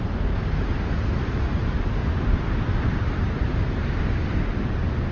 Quobba Station, Gnaraloo Rd, Macleod WA, Australien - Indian Ocean at sunset
The Roar of large waves breaking on the beach in a remote part of western Australia. In the beginning of the recording black oystercatchers can be heard calling as they fly along the coastline. Recorded with a Sound Devices 702 field recorder and a modified Crown - SASS setup incorporating two Sennheiser mkh 20 microphones.